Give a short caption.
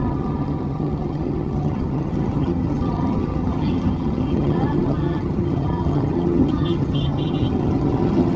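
Low, steady engine and road rumble inside a car cabin moving through city traffic, with short horn toots from the traffic outside.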